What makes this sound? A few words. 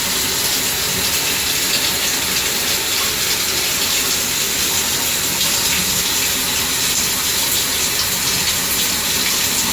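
running water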